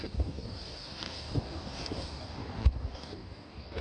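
Handling noise, rustling and knocks as someone climbs out of a car with a phone camera, with one sharp thump about two and a half seconds in. Wind on the microphone.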